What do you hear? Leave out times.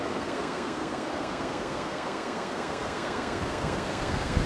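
Steady outdoor wind hiss.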